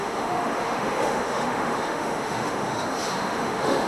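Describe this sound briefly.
Small birds chirping in quick, repeated short high notes over a steady background hum.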